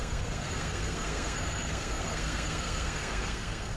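Steady rushing background noise over a low rumble, with no distinct events.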